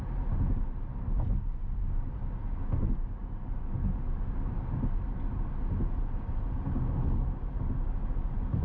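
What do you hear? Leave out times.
Steady low road rumble of a car driving, with no engine note and no clear changes.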